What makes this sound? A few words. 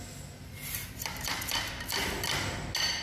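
knocking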